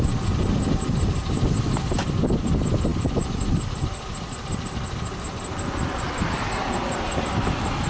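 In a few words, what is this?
air compressor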